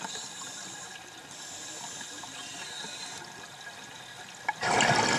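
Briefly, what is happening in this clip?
Scuba regulator breathing heard underwater.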